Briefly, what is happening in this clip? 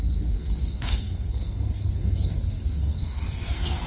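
Outdoor garden ambience.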